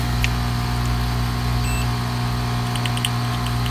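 A few light clicks of multimeter probe tips touching the components of a circuit board, the sharpest about three seconds in, over a steady low hum.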